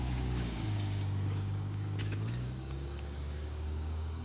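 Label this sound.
vehicle engine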